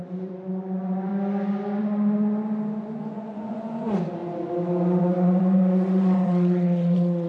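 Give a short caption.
A Ferrari FXX K Evo's V12 runs loud and steady.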